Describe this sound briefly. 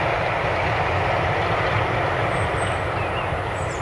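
Steam train hauled by a BR Black 5 4-6-0 locomotive running away into the distance.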